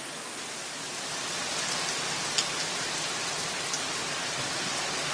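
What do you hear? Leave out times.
Thunderstorm downpour.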